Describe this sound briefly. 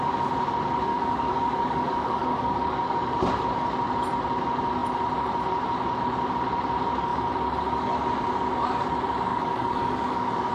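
Fire truck's Cummins ISM diesel engine idling, with a steady high-pitched tone over it and a couple of short air hisses.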